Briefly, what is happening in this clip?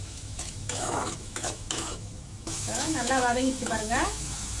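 Chopped onion, tomato and ginger-garlic paste sizzling in hot oil in a metal kadai while a metal spoon stirs and scrapes the pan.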